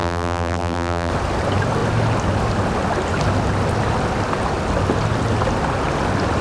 Lithuania, Utena, river and city hum